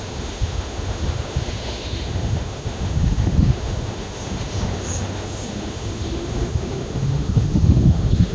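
Outdoor ambience: a steady low rumble with a few faint, short high bird chirps, about halfway through and again near the end.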